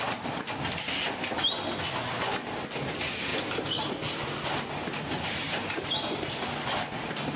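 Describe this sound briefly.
Pneumatic rigid-box splicing machine running in continuous cycle.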